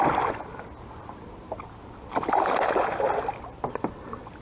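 A hooked peacock bass thrashing at the water's surface beside a kayak: two bursts of splashing, one at the start and one about two and a half seconds in.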